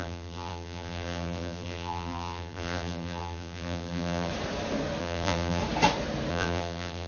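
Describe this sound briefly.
Water running from a kitchen faucet into a stainless steel sink while a glass is washed with a bottle brush, with dishes clinking and knocking against the sink now and then.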